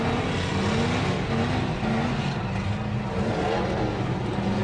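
Several stock-class demolition derby cars' engines running and revving, their pitch rising and falling again and again as they manoeuvre.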